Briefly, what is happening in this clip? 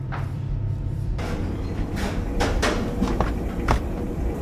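Commercial kitchen sounds: a steady low hum with scattered soft clicks and knocks.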